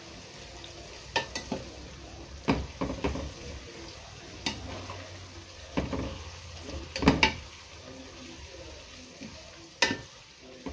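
A utensil scraping and knocking against a square pan as sliced onions and red peppers are turned over, with a faint steady sizzle of frying. The knocks come irregularly, loudest about seven seconds in and again around nine and a half seconds in.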